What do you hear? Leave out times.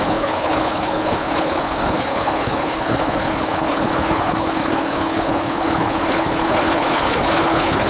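VDL SB120 Wright Cadet single-deck bus running at a steady engine speed, heard from inside the saloon, with a steady drone and a few brief rattles and clicks.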